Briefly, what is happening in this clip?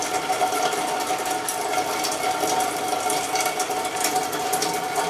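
A steady mechanical hum with a constant high tone, over a faint crackle of fine ticks.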